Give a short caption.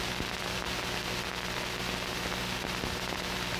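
Surface noise of an old film soundtrack: steady hiss full of scattered clicks and pops, with a low steady hum beneath.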